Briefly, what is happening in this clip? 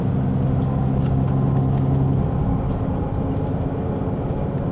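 Mercedes-Benz O 530 G (Citaro G) articulated bus running under way, its diesel engine and ZF gearbox note shifting in pitch as it drives.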